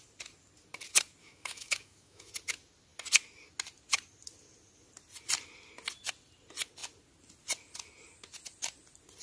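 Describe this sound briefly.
Knife carving a wooden spoon blank.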